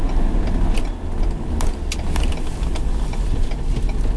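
Pickup truck driving on a town road: a steady low rumble of engine and road noise, with a few faint ticks.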